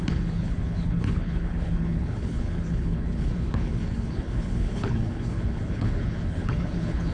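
Footsteps on pavement: about six sharp, irregularly spaced knocks over a low steady rumble.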